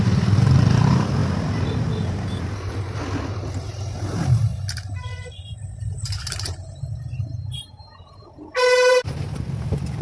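Street traffic running past, with a few short horn toots in the middle and a loud vehicle horn blaring for about half a second near the end.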